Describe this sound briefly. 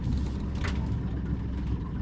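A 25 hp Mercury four-stroke outboard motor running steadily, with a few short sharp knocks over the engine note.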